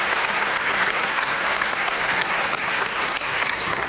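Audience applauding steadily, many hands clapping at once with the sound filling a large hall.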